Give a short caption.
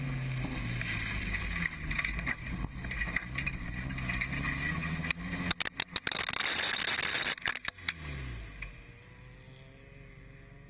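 Toyota MR2 Turbo's turbocharged four-cylinder engine revving up and down through a corner.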